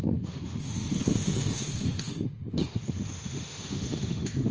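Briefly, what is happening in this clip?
Motor-driven knitting machine carriage clattering along the needle bed, pulled by a DC motor under joystick control.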